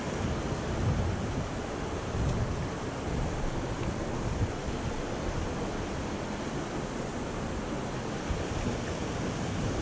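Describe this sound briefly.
A river rushing steadily, a continuous loud wash of flowing water.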